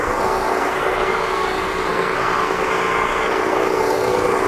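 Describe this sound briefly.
3,200-watt portable gasoline generator running steadily under the load of an electric submersible pump, which is pumping water out through its discharge hose.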